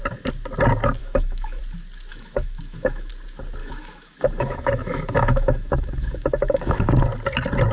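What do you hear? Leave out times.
Underwater sound picked up by a submerged camera: surging water noise with many irregular clicks and knocks and a low hum, rising and falling in loudness.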